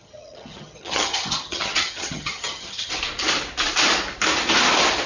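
A dog whines briefly, asking for a treat. From about a second in comes a busy run of scuffling and rustling noises, loudest about four to five seconds in.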